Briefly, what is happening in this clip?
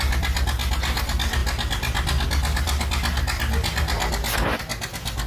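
An engine idling steadily: a low rumble with a fast, even beat.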